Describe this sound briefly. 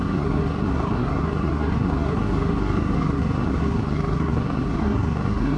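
Snowblower engine running steadily under load while it throws a stream of snow out of the chute.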